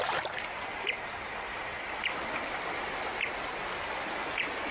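Flowing river water, a steady rushing hiss, with a short high chirp repeating about once a second and a brief rush of noise at the very start.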